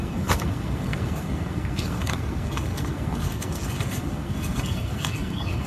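Footsteps crunching through dry leaf litter and brush on a woodland trail, in an uneven walking rhythm, under a low rumble on the microphone. A few faint high bird chirps come through about four and a half seconds in.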